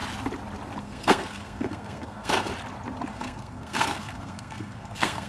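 Muddy water being bailed out of a shallow ditch with a bucket: a splash of thrown water about every second and a half, five times.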